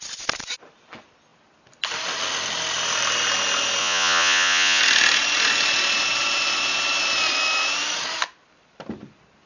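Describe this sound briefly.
Cordless drill boring into the particleboard edge of a melamine shelf. First come short bursts of drilling, the motor's whine rising and falling with the trigger.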